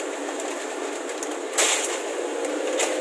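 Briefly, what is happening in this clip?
A sheet of newspaper rustling and crinkling as it is handled, with several short, sharp tearing bursts as it is cut through, over a steady hiss.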